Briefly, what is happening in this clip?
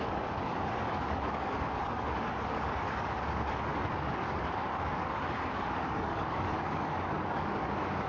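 Steady loud noise of heavy road vehicles running, an even rush with no clear pitch that hardly changes throughout.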